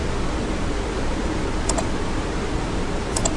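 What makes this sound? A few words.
computer mouse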